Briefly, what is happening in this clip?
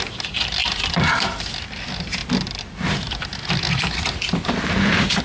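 A clip being worked by hand onto the back of a Cadillac Escalade front seat's frame: irregular small clicks, knocks and rustles of the part against the frame.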